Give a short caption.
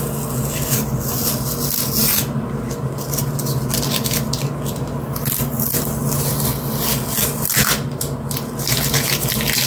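Tape being peeled off paper and board in a series of short rips.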